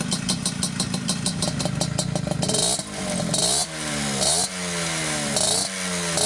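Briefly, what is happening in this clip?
Puch Maxi S moped's small single-cylinder two-stroke engine breathing through a Proma GP exhaust.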